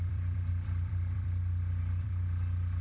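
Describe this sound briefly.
A small engine on board an inflatable rescue boat runs at an even speed: a steady, strong low hum that does not change.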